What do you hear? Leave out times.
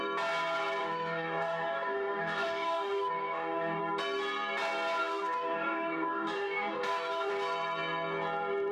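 Full peal of four swinging bronze church bells tuned e', g-sharp', b' and c-sharp', cast in 1949 by the Junker foundry in Brilon, heard close up in the belfry. Clapper strikes from the different bells overlap in an uneven rhythm, each leaving a long ringing tone, so the sound never dies away.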